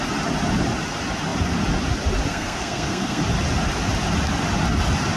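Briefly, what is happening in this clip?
Steady wash of surf breaking on the shore, with indistinct voices in the background.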